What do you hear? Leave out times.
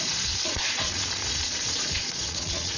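Ghee and oil sizzling in a stainless steel pan as a South Indian tempering (tadka) fries: mustard seeds, cumin, urad dal, curry leaves and green and dried red chillies, stirred with a wooden spatula. The sizzle is steady, with a few light clicks.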